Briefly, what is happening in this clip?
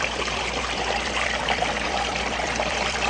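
Water running steadily down a six-inch recirculating cleanup sluice, splashing and trickling over its ribbed matting.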